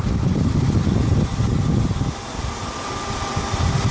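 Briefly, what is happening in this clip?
Norfolk Southern and BNSF diesel freight locomotives running at speed alongside a moving car, blended with a steady, heavy rumble of road and wind noise from the pacing car.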